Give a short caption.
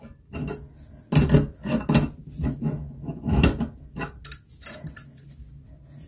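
A wrench clinking and knocking against the metal fittings of a braided steel water supply hose as the connection under a toilet tank is tightened: irregular clusters of sharp metallic clicks with short pauses between them.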